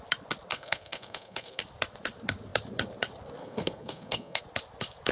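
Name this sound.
hatchet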